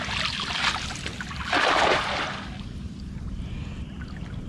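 A short burst of splashing water about two seconds in, over a steady low rush of background noise.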